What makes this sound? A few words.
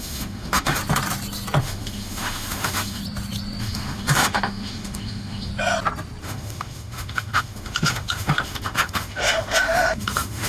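scraper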